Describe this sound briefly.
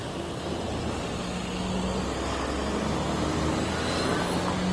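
Road traffic.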